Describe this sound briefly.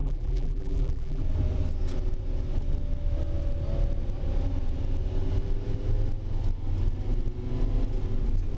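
A vehicle's engine and road noise heard from inside the cab while driving: a loud steady low rumble, with the engine note rising and falling as the vehicle speeds up and slows.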